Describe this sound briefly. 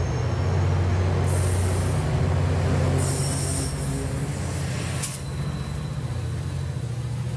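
Tri-Rail commuter train of bi-level Hyundai Rotem coaches rolling past at low speed, pushed by its EMD F40PHM-3C diesel locomotive at the rear.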